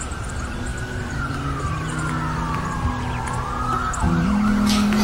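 Emergency-vehicle siren wailing over a low rumble of city traffic, its pitch rising slowly and then gliding down; the sound fades in from silence at the start.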